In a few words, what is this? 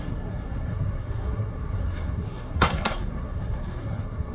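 hum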